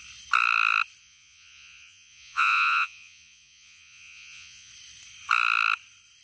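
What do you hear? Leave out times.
Gray treefrog calling close by.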